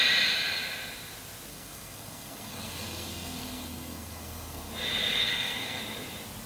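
A woman's audible breathing while holding a yoga pose: a strong breath at the start, a fainter one about two and a half seconds in, and another stronger breath about four and a half seconds in.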